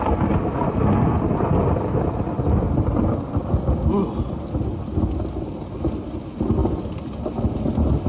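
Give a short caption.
Thunderstorm.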